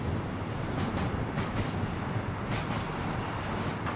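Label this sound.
freight train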